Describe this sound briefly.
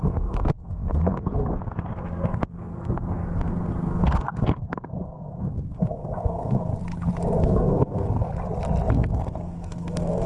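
Sound heard underwater through a submerged camera: a steady low motor hum, typical of a boat engine carried through the water, over muffled gurgling water noise, with a few sharp clicks.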